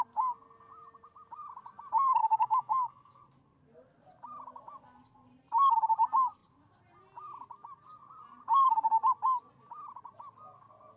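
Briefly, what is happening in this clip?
Zebra dove (perkutut) cooing.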